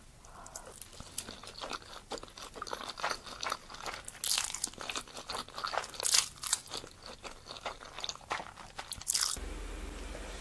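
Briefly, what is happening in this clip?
Close-miked mukbang eating sounds: a person chewing and slurping saucy noodles, with a dense run of wet mouth clicks and smacks.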